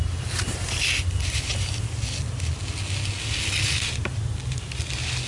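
Soft rustling handling noises from a handheld recording device moving over paper, coming in three short stretches over a steady low hum, with one sharp click about four seconds in.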